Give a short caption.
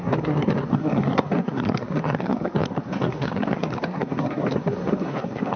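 Drifter ultralight aircraft's engine running, with wind buffeting the microphone.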